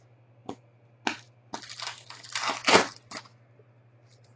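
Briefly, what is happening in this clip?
Two light clicks.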